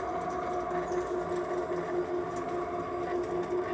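Electric drive motor of a motorized shopping cart whining steadily as the cart drives along, with a regular pulsing underneath.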